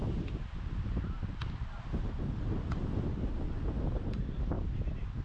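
Wind buffeting the microphone: a loud, steady low rumble. A few faint sharp taps come through it, the last near the end, fitting a volleyball being struck.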